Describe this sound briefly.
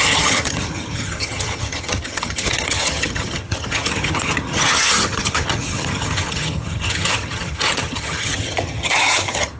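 Construction paper rustling and crinkling as paper strips are slid over and under through slits in a paper cutout and the cutout is turned over.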